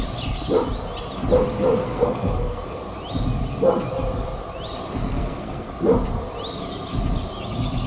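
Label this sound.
animal call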